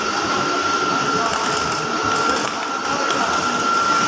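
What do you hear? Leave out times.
Mumbai suburban electric local train running into a platform and slowing.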